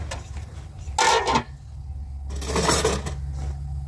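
A metal pot lid clanks once against a stainless cooking pot and rings briefly, followed a couple of seconds later by a softer rustling scrape.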